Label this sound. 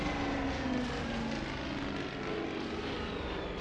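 aircraft engine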